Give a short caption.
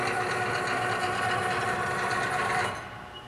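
Bridgeport 2J Vari-Speed milling head's spindle drive running with a steady multi-tone mechanical whine.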